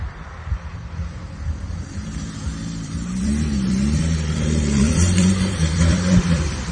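Off-road 4x4's engine revving hard as it climbs a dirt bank, building from about two seconds in. The pitch rises and falls several times, loudest between about three and a half and six and a half seconds in, then eases off.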